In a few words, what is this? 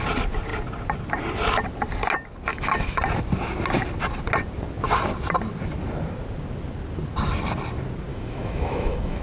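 balloon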